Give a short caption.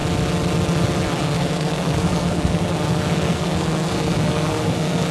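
A small drone's motors and propellers humming steadily, recorded from on board, the pitch wavering a little now and then as it hovers and drifts.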